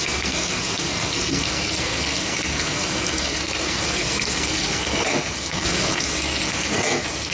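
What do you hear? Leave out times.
Sliced onions sizzling in hot oil in a kadai.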